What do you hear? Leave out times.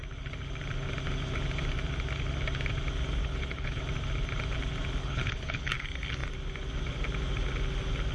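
Helicopter cabin noise in flight: the engine and main rotor running with a heavy, steady low drone.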